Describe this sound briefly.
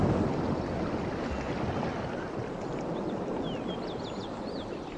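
Outdoor ambience.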